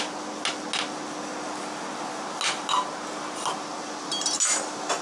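Knife blade clicking against a small ceramic bowl as a green chili pepper is cut over it: about eight short sharp clinks at uneven gaps, with a quick little rattle and the loudest clink near the end. A faint steady hum lies underneath.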